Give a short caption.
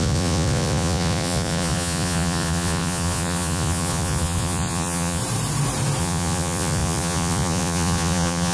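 Twin-engine business jet's rear-mounted turbofans running steadily as it taxis: a constant rush of engine noise with a thin, steady whine.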